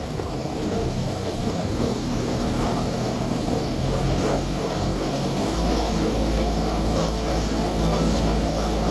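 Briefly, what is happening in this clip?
Tractor diesel engine running steadily.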